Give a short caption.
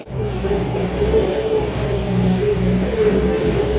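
Bobcat tracked skid steer working a box grader over a dirt trail.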